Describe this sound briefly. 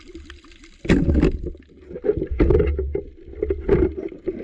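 Muffled underwater water noise: gurgling and a low rush of water.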